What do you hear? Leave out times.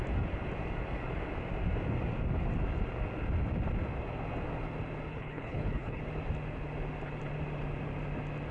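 Yamaha MT-03 motorcycle riding at a steady road speed over cobblestones, a steady engine note under wind and road rumble.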